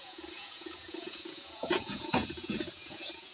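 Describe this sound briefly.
A wooden spatula stirring and scraping diced carrots, spring onions and onions around a pan, in short bursts of scraping strokes over a steady light sizzle of frying vegetables.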